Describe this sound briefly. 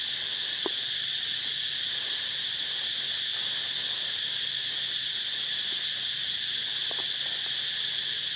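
A steady insect chorus: a continuous high-pitched buzzing drone that does not let up.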